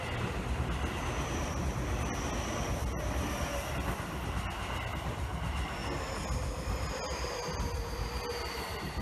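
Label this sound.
train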